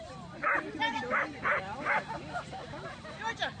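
A dog barking: several sharp barks in quick succession in the first half, then one more near the end.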